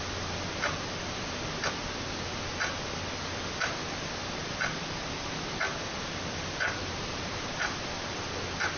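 Clock ticking steadily, one sharp light tick about every second over faint room tone.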